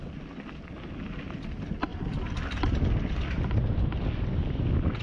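Wind buffeting the microphone and mountain bike tyres rolling fast over a dirt and gravel trail, with a few sharp clicks and rattles about two and three seconds in. The noise grows a little louder after about two seconds.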